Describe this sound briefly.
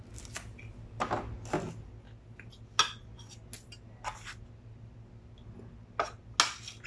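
Metal spoon scraping and clinking against a ceramic plate while eating, a string of short scrapes and taps with a few louder knocks, over a steady low hum.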